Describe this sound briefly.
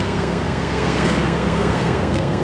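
Motorcycle riding in slow traffic: its engine and road noise running steadily, with the sound of surrounding cars.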